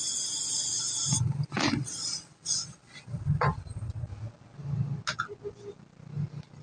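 An aerosol can of Bosny metallic gold spray paint hisses steadily as paint is sprayed into a small cup, and the hiss cuts off about one and a half seconds in. Then there are three faint, sharp clicks a second or two apart.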